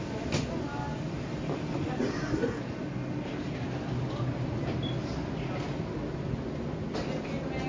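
Passengers walking through an airport jet bridge: a steady low rumble and hum, with footsteps, the wheels of a rolling suitcase and faint voices.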